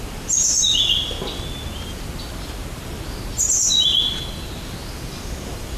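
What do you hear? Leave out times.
Blue-throated flycatcher singing.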